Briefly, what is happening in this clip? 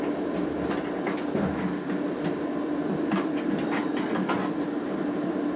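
Steel G-clamps clinking and knocking against sheet metal as they are positioned and screwed down on a patch, a scatter of short sharp metallic clicks over a steady machine hum.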